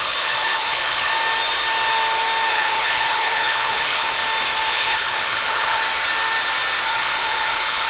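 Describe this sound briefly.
A cordless drill spins an abrasive disc against the inside of a 6-inch carbon steel pipe end, giving a steady whine with a grinding hiss.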